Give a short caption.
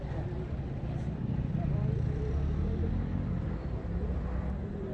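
Busy street ambience: motor traffic with people talking around.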